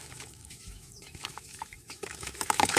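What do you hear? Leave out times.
Dry yellow dirt chunks crushed and snapped by hand, crackling irregularly as they break, with crumbs and dust pattering and splashing into a bucket of water.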